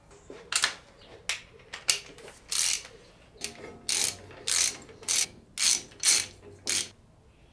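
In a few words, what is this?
ratchet wrench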